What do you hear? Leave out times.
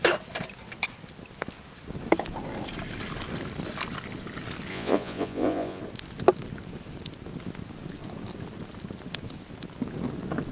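Camp cooking sounds: hot water poured from a metal kettle into a pot, with repeated clinks and knocks of a spoon and metal cookware.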